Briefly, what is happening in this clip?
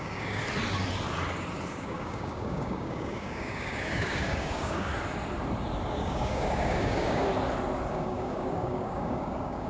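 Expressway traffic passing close by.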